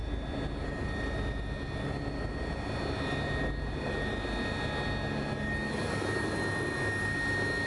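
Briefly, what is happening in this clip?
Agusta A109S Grand helicopter heard from inside the cabin, its twin turboshaft engines and rotors running with a loud low drone and a steady high whine.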